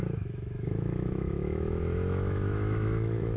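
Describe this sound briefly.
Small dirt bike engine revving up and down over and over as the throttle is opened and closed.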